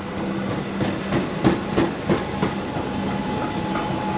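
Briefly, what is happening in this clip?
Six-car Comeng electric multiple unit rolling past.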